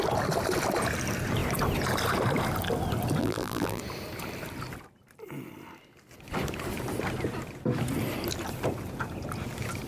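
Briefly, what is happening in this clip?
Small waves lapping and sloshing against a fishing boat's hull.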